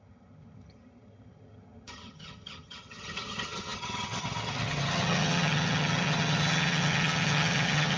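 Crafco crack sealer's Isuzu diesel engine being started after glow-plug preheat: the starter cranks from about two seconds in, then the engine catches, picks up and settles into steady running. The sound cuts off suddenly near the end.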